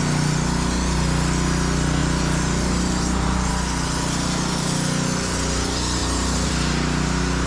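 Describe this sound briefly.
Gas pressure washers running steadily, their small engines droning under the hiss of the wand spraying water onto the wooden deck boards.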